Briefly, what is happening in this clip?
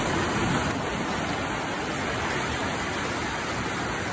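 Steady rush of surf: small waves breaking and washing up the sand.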